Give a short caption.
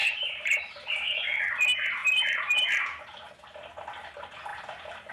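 Green leafbird (cucak ijo) singing in three long bouts of quick, varied chirps, squawks and slurred whistles with short pauses between, over a steady low hum.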